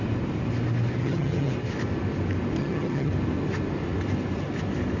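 A steady low mechanical hum, like a motor running, with a few faint light clicks.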